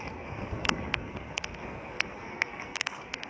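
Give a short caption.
Sea water washing and sloshing steadily, with scattered sharp clicks from handling a spinning reel and rod.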